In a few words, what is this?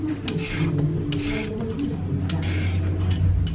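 vegetable peeler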